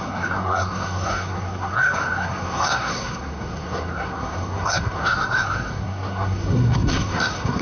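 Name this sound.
goose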